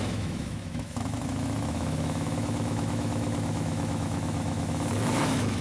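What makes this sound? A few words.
motorcycle engine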